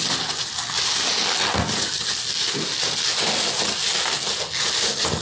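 Soapy sponge squeezed by hand in thick suds: wet squelching and the fizzing crackle of foam bubbles, with one sharper click about one and a half seconds in.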